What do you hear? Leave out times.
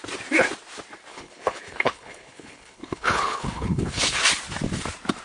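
Gloved hands, knees and boots scraping and knocking on rock and gravel while crawling through a narrow cave tunnel, in an irregular run of scuffs and clunks.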